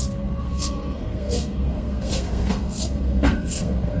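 A fingertip flicking the paint-wet bristles of a toothbrush, spattering paint onto paper: a series of short, faint, high swishes, about one every half second.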